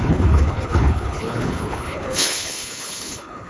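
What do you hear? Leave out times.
Thuds and clatter of a wheeled plastic trash cart coming off a Mack LEU garbage truck's carry-can loader and being rolled away, over the truck's running rumble.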